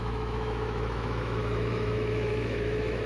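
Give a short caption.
Mahindra tractor on steel cage wheels.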